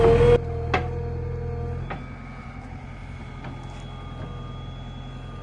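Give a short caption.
JCB 3DX backhoe loader's diesel engine working under load with a steady whine as the backhoe arm lifts and swings a bucket of soil.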